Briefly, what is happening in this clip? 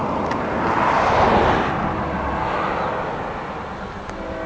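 Diesel locomotive air horn of an approaching Union Pacific freight, sounded from out of sight.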